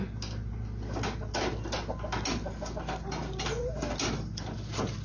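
Small, irregular metal clicks and scrapes of a hex key turning a bolt in a steel cart frame while an adjustable wrench holds the nut, over a steady low hum.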